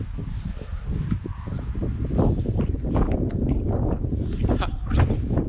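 Wind buffeting the microphone in a steady low rumble, with scattered scuffs and rustles from about two seconds in.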